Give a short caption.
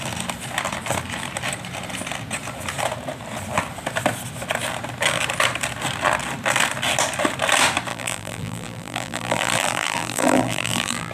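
Cardboard box and clear plastic packaging of a portable hard drive being handled and opened by hand.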